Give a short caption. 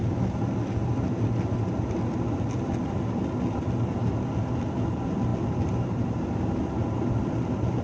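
Boeing 737-800 jet engines and rushing air heard inside the cabin during the climb after takeoff: a steady, even roar with a faint steady hum, and a few light ticks.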